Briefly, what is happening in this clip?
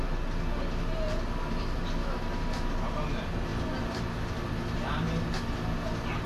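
Steady hum and running noise of an electric railcar standing at a station, with faint scattered clicks.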